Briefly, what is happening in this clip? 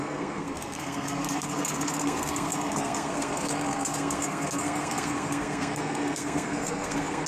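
Coal forge fire blown by its air blower: a steady rushing noise with a low hum.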